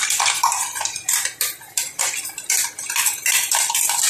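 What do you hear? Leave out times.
Kitchen utensils clattering and scraping against a frying pan while a thick masala paste is stirred.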